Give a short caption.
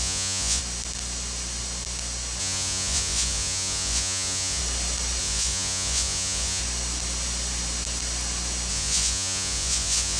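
Recording noise with no game sound.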